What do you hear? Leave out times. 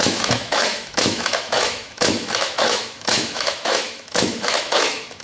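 Scattered plastic clicks as foam darts and a clip magazine are handled and fitted.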